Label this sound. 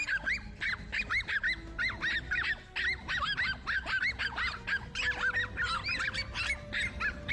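animal calls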